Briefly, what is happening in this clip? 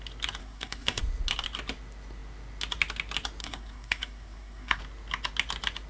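Touch-typing at about 60 words a minute on a Cherry G80-3000S tenkeyless mechanical keyboard with tactile, non-clicky Cherry MX Brown switches, PCB-mounted with no plate. A dense, even run of key strokes.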